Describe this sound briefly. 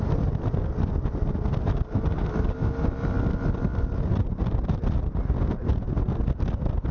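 Wind rushing over the microphone of a Yamaha XMAX 125 scooter in motion, with the scooter's single-cylinder engine droning underneath, its pitch wavering slightly.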